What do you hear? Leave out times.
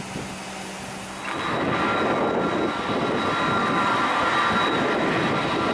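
A Cessna Grand Caravan turboprop running briefly.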